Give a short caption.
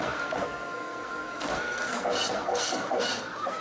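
DNP DS40 dye-sublimation photo printer running a test print.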